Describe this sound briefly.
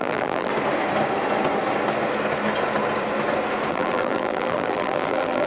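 Heavy machinery running steadily: a constant low hum under a dense, continuous mechanical rattle.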